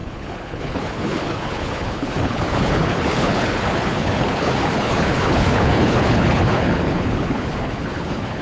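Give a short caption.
Ocean waves washing.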